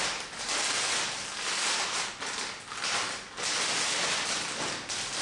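Clear plastic bag crinkling as it is pulled and peeled off a telescope mount, in a series of rustling swells roughly once a second.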